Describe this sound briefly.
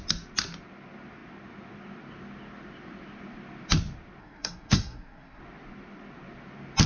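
Hammer tapping a pin punch to drive the old rivets out of a wooden knife handle.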